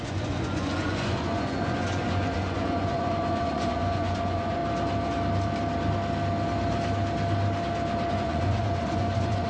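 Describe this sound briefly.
Diesel locomotive rolling down the track, heard from the cab: a steady rumble and clatter with a few sharp clicks.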